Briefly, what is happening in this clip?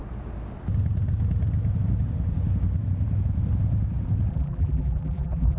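Harley-Davidson Heritage motorcycle riding at highway speed, its engine heard under a steady low rumble of wind on the microphone.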